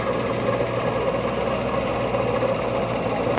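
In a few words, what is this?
motor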